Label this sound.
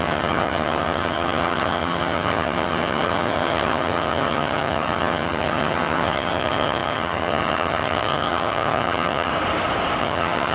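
wheel loader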